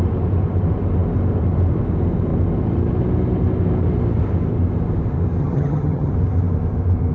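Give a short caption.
Car engine and road rumble while driving, the engine note rising and falling several times as the car speeds up and slows.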